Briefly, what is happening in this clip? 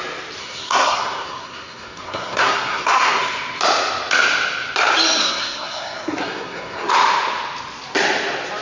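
Pickleball paddles hitting a plastic pickleball back and forth in a rally.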